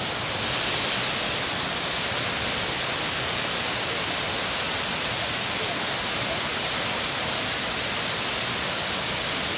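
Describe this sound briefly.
Steady roar of a tall waterfall: a dense, even rush of falling water, heaviest in the hiss range, unchanging throughout.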